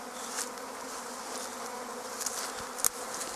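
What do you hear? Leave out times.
Honeybee swarm humming steadily in a dense buzz as the newly issued swarm clusters.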